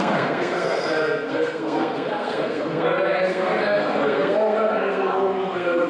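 Voices talking in a gym, with one sharp slam just after the start, the loudest sound here.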